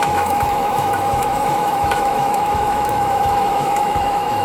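Sausages, bacon and an egg sizzling on a hot steel spade blade, over the steady hiss of the gas blow lamps heating it from underneath. A steady thin tone runs under the sizzling.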